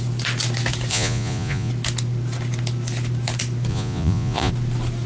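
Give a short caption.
Scattered sharp clicks and short scratchy plastic rustles of a trading card being handled in a clear plastic sleeve and rigid top loader and set on a plastic display stand.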